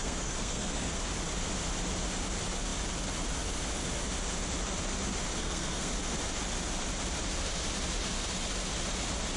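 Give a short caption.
Steady rush of falling and churning water from Upper Mesa Falls and the Henrys Fork rapids below it, loud and unbroken.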